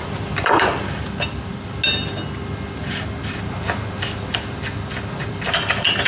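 Scattered light clicks and clinks of small hard objects being handled, some with a brief ringing tone, the loudest about half a second in and a quick cluster near the end, over faint room tone with a weak steady hum.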